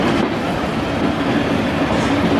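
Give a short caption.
Goods train of short wagons and a brake van rolling past, its wheels clattering over the rail joints.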